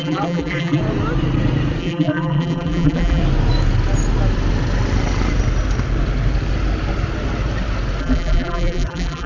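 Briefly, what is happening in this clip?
Street traffic heard from a moving vehicle: engines running steadily, with motorcycles and auto-rickshaws going by.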